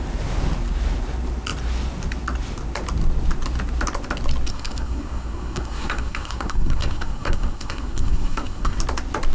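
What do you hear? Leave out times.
Typing on a computer keyboard: irregular runs of sharp key clicks, over a low steady hum.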